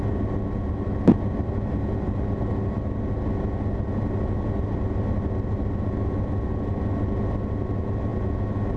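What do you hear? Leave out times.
Light helicopter in cruise flight: a steady engine and rotor drone heard from inside the cabin.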